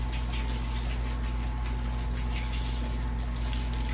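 Grated Parmesan shaken from a shaker can onto a sheet pan of cauliflower: a faint patter of light ticks over a steady low hum.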